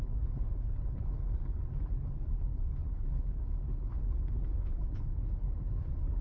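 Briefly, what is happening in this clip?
Diesel vehicle driving steadily on the road, heard from inside: a constant low engine and road rumble.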